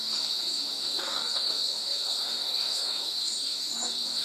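Evening insect chorus: a steady, unbroken high-pitched trilling, with a few short higher chirps in the second half.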